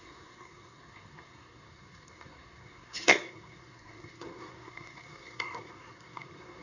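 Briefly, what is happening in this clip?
Water poured from a clay pot into an aluminium pot of boiling rice.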